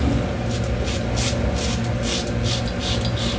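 Open-comb double-edge safety razor on a blue titanium handle scraping through shaving lather and stubble in a quick series of short, faint rasping strokes, over a low steady hum.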